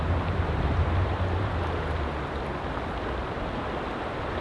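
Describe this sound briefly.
Steady rush of a clear, stony river flowing.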